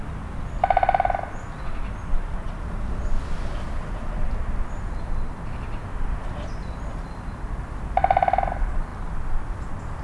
Via Villa Patt, Sedico BL, Italia - rhythmic concert
Woodpecker’s rhythmic concert in a wood (Villa Patt di Sedico, Belluno, Italy)